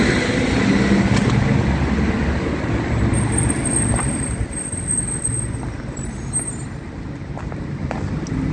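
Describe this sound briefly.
Street traffic: motorbikes and cars passing with their engines running, swelling as each goes by.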